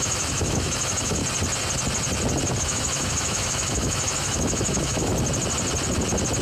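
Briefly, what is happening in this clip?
2005 Chevrolet Silverado's 4.3-litre Vortec V6 running steadily while misfiring on cylinders one and two. The cause is a weak spark reaching cylinder two: an ignition fault.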